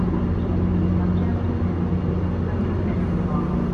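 Stationary Amfleet passenger train standing at a station platform, its onboard equipment giving a steady hum and rumble with a steady low tone.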